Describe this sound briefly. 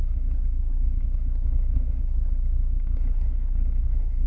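A loud, steady low hum made of several even tones.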